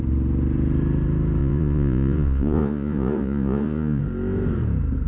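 Ducati Hypermotard 821's L-twin engine running steadily under way, then revving up several times in quick succession about halfway through before settling back to a steady run.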